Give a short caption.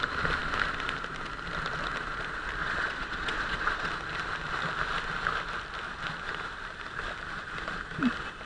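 Bicycle tyres rolling through standing floodwater on a wet street: a steady splashing hiss.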